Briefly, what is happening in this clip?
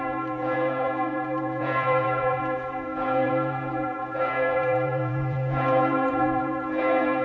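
The largest bell (bell 1) of Würzburg's Neumünster ringing alone in its swing.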